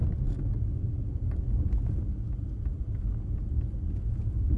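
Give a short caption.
Cabin sound of a Lorinser-tuned Mercedes S600 with a V12 engine driving on a snow-covered road: a steady low rumble of engine and tyres on snow.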